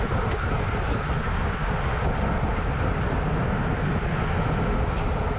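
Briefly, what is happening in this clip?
Steady wind rush and low rumble from a road bike riding at about 40 km/h, the wind buffeting a bike-mounted camera's microphone over tyre and road noise, with a few faint clicks.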